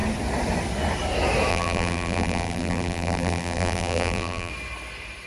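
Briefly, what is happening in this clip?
An electric multiple-unit passenger train passing close at speed.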